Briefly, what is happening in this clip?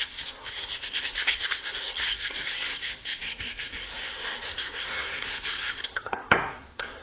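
Sandpaper rubbed by hand over a fiberglass bulkhead disc in quick back-and-forth strokes, scuffing the surface for an epoxy bond.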